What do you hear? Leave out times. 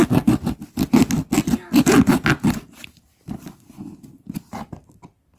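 Taped cardboard box being cut open, in three bouts of rapid, crunchy cutting and tearing strokes with quieter scraping in between.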